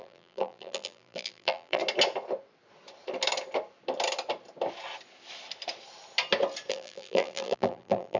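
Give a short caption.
Hand ratchet wrench clicking in quick runs, stopping and starting again, as bolts holding a bracket under a car's transmission are turned.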